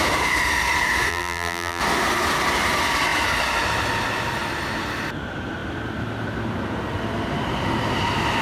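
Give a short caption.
JR electric trains running past station platforms in three back-to-back clips.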